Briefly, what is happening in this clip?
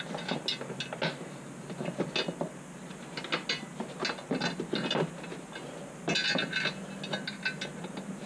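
Irregular metallic clicks and clinks of a steel plow mount, U-bolts and nuts being knocked and fitted by hand against the ATV frame and skid plate.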